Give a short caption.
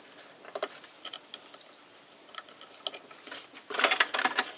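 A 3D-printed ASA plastic intake part being handled and pushed into place in an engine bay: scattered clicks and knocks of hard plastic.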